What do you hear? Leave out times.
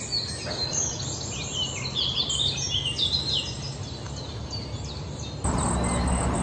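Several small songbirds singing and chirping in quick, overlapping phrases.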